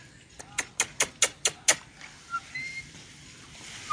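A quick run of about seven sharp clicks in the first half, followed by a few faint, short chirps.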